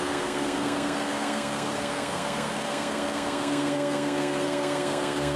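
Heavy rain falling on a corrugated metal roof and streaming off its edges: a loud, dense, steady hiss. A few faint steady low tones run underneath it.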